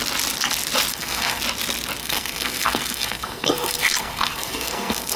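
Plastic cling wrap crinkling as it is peeled from a spinach tortilla roll: irregular sharp crackles, the loudest a little before 3.5 seconds in.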